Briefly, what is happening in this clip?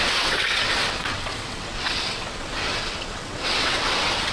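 Gloved hands handling a timing chain and cam sprocket on a bare V8 engine block.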